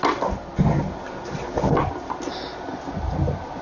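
A stack of trading cards being handled: a few light taps and rustles, the sharpest about a quarter second in.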